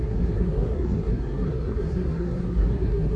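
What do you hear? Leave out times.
Airbus A319 cabin noise while taxiing.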